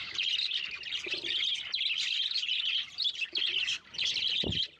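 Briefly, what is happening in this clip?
Newborn budgerigar chicks cheeping rapidly while the hen budgie feeds them: high, thin begging calls in long runs broken by short pauses.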